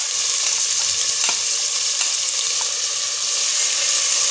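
Finely chopped onions sizzling in hot oil in a stainless steel pressure cooker: a steady high hiss, with a few light taps and scrapes of a spatula stirring them.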